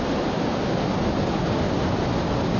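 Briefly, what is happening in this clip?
Steady rushing of river water flowing past.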